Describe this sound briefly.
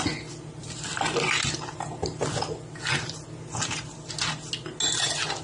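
A utensil stirring a dressed broccoli salad in a glass bowl: soft, irregular scrapes and clinks against the glass as the mayonnaise dressing is mixed in.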